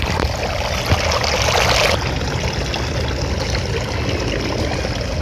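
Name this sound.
water fountain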